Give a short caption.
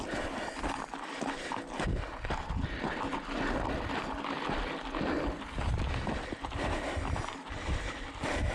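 Mountain bike rolling over a rocky gravel trail: knobby tyres crunching on loose stones, with frequent knocks and thumps from the bike rattling over rocks. The rider breathes hard after a climb.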